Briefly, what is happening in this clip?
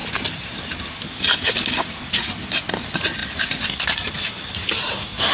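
Dry twigs and kindling crackling and snapping as a small wood fire is lit in a clay stove's firebox, with sharp clicks scattered throughout.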